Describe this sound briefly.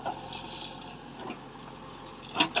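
JCB 3DX backhoe's diesel engine running steadily as its bucket tears out and drops a dry thorny shrub: dry branches crackle and snap.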